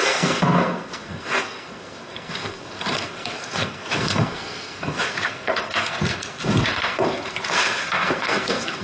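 Knife and screwdriver scraping, prying and knocking at a boiled longhorn bull skull in a utility sink, with scattered clicks and one heavy thump just under half a second in.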